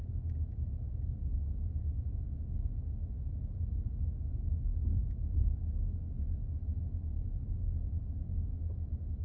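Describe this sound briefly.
Low, steady rumble of a car driving slowly, heard from inside the cabin, with a few faint clicks.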